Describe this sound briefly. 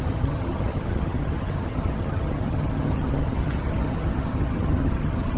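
Steady low rumble of city traffic and passing river boats' engines.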